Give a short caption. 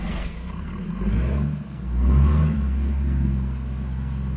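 Toyota Land Cruiser HDJ80's 4.2-litre straight-six turbo-diesel engine pulling up a steep muddy climb.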